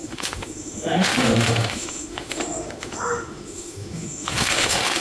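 Plastic pouch crinkling as it is handled and turned over by hand, in two bursts about one and four and a half seconds in.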